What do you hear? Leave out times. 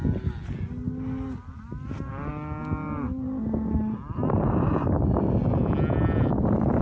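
Hereford cattle mooing.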